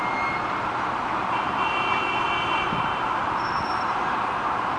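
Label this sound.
city ambience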